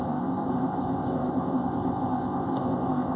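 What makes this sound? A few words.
machine hum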